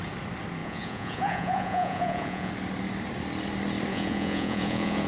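A motor vehicle engine running steadily, growing louder toward the end.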